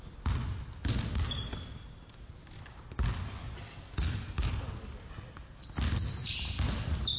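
Basketballs bouncing on a wooden hall court, irregular thuds that echo in the large hall. Short high sneaker squeaks join in over the second half.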